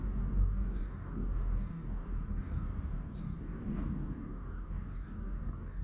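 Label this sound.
bird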